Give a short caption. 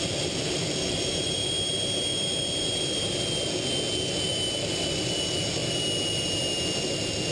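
Aero L-29 Delfín's Motorlet M-701 turbojet heard from inside the cockpit: a steady loud roar of engine and airflow over the canopy.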